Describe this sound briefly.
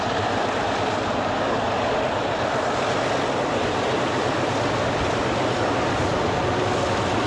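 Alco diesel locomotives working hard under load up a grade.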